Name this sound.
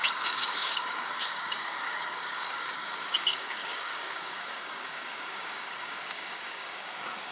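animal calls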